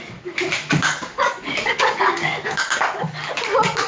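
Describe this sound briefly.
Cheap spring-powered airsoft pistols firing with sharp snapping clicks, over and over at irregular intervals, with plastic pellets knocking against surfaces and quick footsteps on a hard floor.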